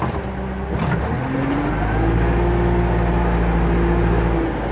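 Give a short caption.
JCB 3CX backhoe loader's diesel engine working under load as the front bucket scoops and lifts soil.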